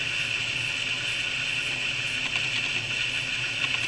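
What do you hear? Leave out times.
A steady hiss with a faint low hum, over which a straight razor scrapes lightly now and then across a lathered cheek.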